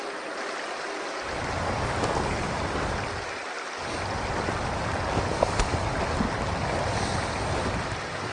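River water flowing: a steady rushing hiss, with a low rumble joining about a second in.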